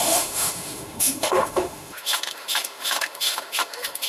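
Vegetable peeler scraping the skin off a bottle gourd, faint short scrapes repeating several times a second.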